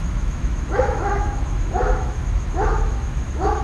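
A dog barking over and over, about once a second, with four short barks in a row.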